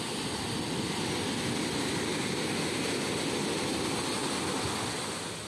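Large sea waves surging and breaking on the shore, a loud continuous rush that eases off near the end.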